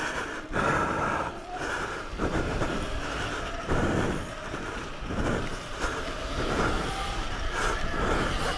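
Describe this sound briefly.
Electric off-road motorbike being ridden over the bumps of a dirt track: a steady motor whine with many knocks and rattles as the bike hits the ground.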